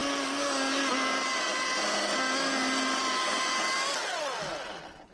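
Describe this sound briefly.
Milwaukee M18 Fuel cordless chainsaw's brushless electric motor running steadily under load, cutting through a fallen log.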